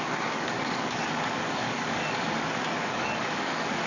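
Trane TUX080C942D2 92% AFUE gas furnace running in heat mode: a steady rushing noise from its burners and fans, with a few faint ticks.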